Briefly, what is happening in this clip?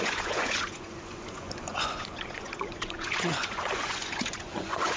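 Shallow seawater in a rock pool sloshing and splashing as a hand reaches in after a fish.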